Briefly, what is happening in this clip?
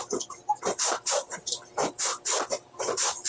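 Wet clothes being scrubbed by hand in a basin.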